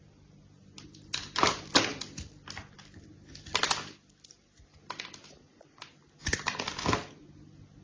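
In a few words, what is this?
soap cutting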